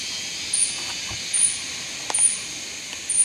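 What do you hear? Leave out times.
Forest insects calling.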